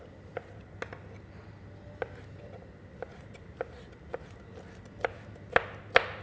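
Kitchen knife chopping a yellow bell pepper on a cutting board: separate knife strikes, about one every half second to a second, with a few louder chops near the end.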